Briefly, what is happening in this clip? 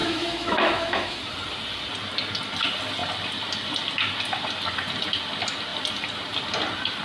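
Batter-coated stuffed eggs deep-frying in hot oil: a steady, fairly quiet sizzle with scattered crackles and pops.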